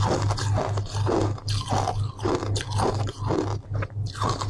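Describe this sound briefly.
Close-up crunching and chewing of a powder-coated block of ice, bitten off and crunched over and over.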